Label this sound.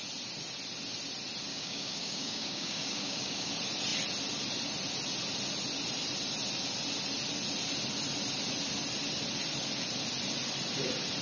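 diesel locomotive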